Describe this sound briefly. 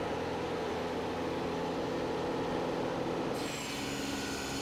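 Bench saw with a 100-tooth blade cutting a 6 mm aluminium plate.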